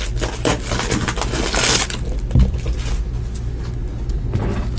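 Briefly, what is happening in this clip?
Trading-card foil pack torn open and its wrapper crinkling.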